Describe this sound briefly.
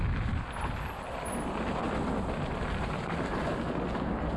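Mountain bike riding fast down a leaf-covered dirt trail, heard from a rider-mounted camera: wind rushing over the microphone and tyres rolling over leaves and dirt, with small rattles.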